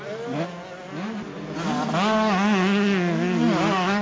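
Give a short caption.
125cc two-stroke motocross bike engines revving hard, their pitch swinging sharply up and down as the throttle is worked. The sound is loudest during three close passes.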